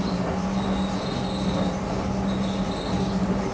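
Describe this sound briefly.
Laundromat washing machines and dryers running: a steady low hum with a faint high tone that comes and goes above it.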